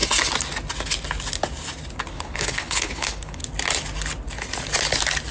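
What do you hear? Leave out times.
A clear plastic sleeve and a black bubble mailer crinkling and rustling in the hands as a packet of cards is slid into the mailer. An irregular run of soft crinkles and rustles.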